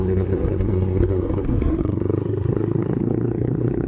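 Yamaha MT-15 single-cylinder engine with an aftermarket exhaust, running at highway speed with heavy wind rumble on the microphone. About one and a half seconds in, the wind rumble drops away and the engine note changes as the bike slows down and shifts to a lower gear. The bike is running on the last of its fuel.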